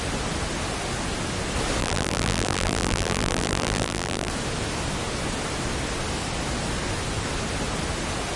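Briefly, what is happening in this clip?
Rushing white water of a waterfall pouring over rapids: a loud, steady wash of noise.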